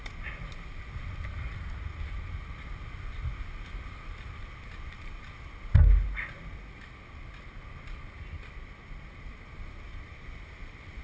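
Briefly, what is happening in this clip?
Wind rumbling on the microphone with scattered low thumps and knocks as a climber on spikes shifts against a poplar trunk.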